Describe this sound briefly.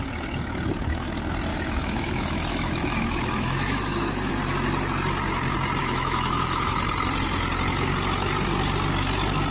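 Mahindra Yuvo Tech+ 4WD tractor's diesel engine running steadily as the tractor works a muddy field with a rotavator.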